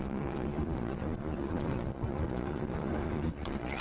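Steady engine and road rumble from inside a moving car, with a short loud hissing rush near the end.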